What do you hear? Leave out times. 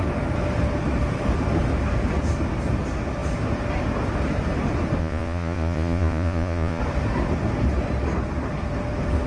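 JR East 211 series electric train heard from inside the passenger car while running: a steady, even rumble of wheels on rail and running gear, with a thin steady tone running through it.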